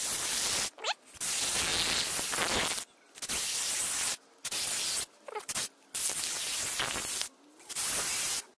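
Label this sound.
drill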